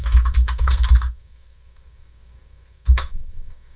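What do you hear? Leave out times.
Typing on a computer keyboard.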